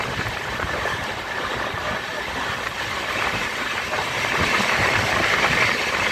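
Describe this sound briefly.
Passenger train running on the rails: steady wheel and rail noise with scattered clicks over the rail joints.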